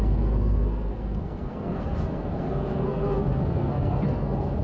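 An engine running with a steady hum, with wind rumbling on the microphone for about the first second and a half and one sharp click near the end.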